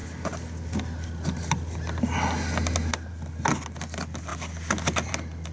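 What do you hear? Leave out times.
Screwdriver and pick clicking and scraping on a plastic push-pin clip as it is pried out of a car's plastic wheel-well liner: many small irregular metallic clicks and rattles over a steady low hum.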